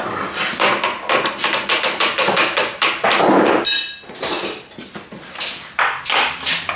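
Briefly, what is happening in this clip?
Workshop clatter of metal tools and parts being handled: a string of irregular knocks and taps.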